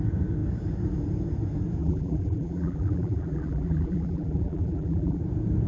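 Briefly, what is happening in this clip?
Passenger train running along the line, heard from inside the carriage: a steady low rumble that does not change.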